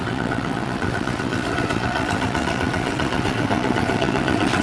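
An engine idling steadily, with a constant low rumble.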